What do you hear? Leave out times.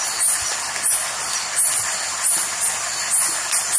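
Night insects calling.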